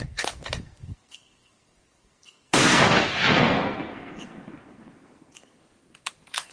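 A single hunting-rifle shot about two and a half seconds in, a sharp crack whose report fades away slowly over two to three seconds. Faint rustling and a few small clicks come before and after it.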